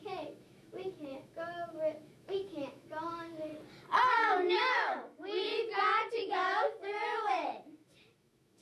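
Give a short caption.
A group of children chanting in unison, their voices sliding up and down in pitch.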